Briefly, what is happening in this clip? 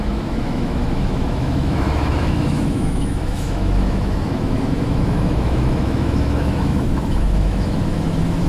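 Scania P250 truck's diesel engine running steadily as it drives on a wet road, heard from inside the cab as a continuous low rumble.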